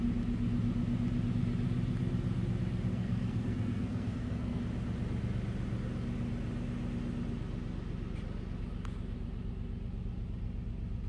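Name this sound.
car engine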